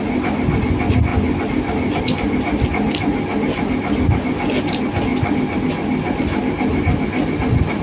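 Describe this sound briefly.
Eating sounds: fingers mixing rice and curry on a steel plate and chewing, with scattered small clicks and smacks over a steady background hum.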